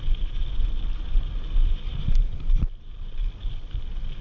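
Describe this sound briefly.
Mountain bike rolling fast down a dirt singletrack: wind buffeting the bike-mounted camera's microphone over a low rumble of tyres and frame.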